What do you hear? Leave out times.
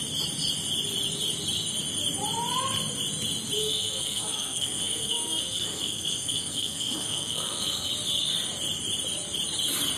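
Crickets trilling steadily in a continuous high, pulsing note.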